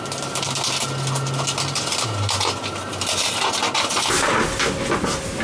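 Paper wrapping being carefully unfolded and peeled open from a book: scattered crinkles and rustles, with a few sharper crackles.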